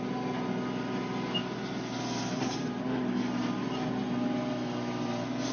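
Kubota KX018 mini excavator's diesel engine running steadily, heard from the operator's seat.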